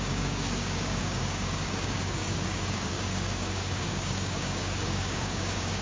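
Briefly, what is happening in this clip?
Tea colour sorting machine running: a steady, loud hiss of air and machinery over a low, even hum.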